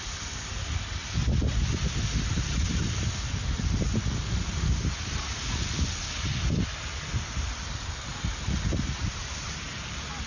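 Wind buffeting the microphone in uneven low gusts, loudest about one and a half seconds in, over a steady high hiss.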